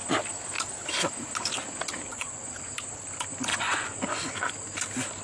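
Close mouth sounds of two people eating raw honeycomb: irregular wet chewing, lip-smacking clicks and short slurps.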